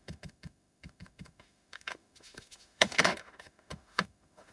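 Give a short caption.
Irregular light taps and clicks of small plastic stamping tools being handled: brown ink dabbed onto a clear acrylic stamp and the hinged door of a stamp-positioning platform worked.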